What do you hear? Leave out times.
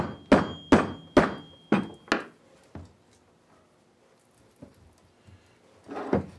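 A mallet striking the axle hub of a cultipacker to take it apart.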